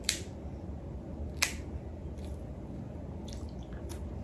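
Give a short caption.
Crab leg shells being cracked and picked apart by hand: a series of short, sharp cracks and clicks at irregular intervals.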